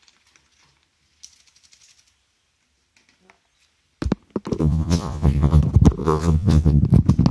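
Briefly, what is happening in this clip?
An African grey parrot's beak picking and tearing at the tape that holds the phone to the wall, close to the microphone.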